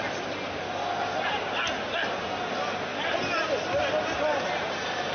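Boxing-arena crowd noise, a steady murmur with scattered shouts, and a couple of sharp smacks about two seconds in from gloved punches landing at close range in a clinch.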